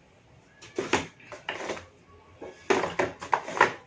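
Short clicks and knocks of kitchen handling at the rice cooker, in small clusters about a second in and a denser run from about three to four seconds in.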